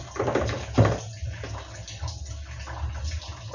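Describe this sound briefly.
Water running and splashing at a kitchen sink while a plastic vacuum flask is rinsed and handled, with a few sharp knocks of plastic against the sink and counter.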